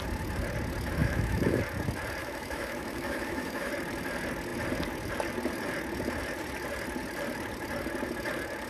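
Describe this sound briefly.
Bicycle being ridden on a paved street.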